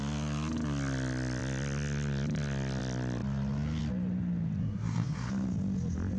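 Dirt bike engine being ridden hard, revving up and falling back several times as the rider works through the gears, then dropping to a lower, steadier note about three and a half seconds in.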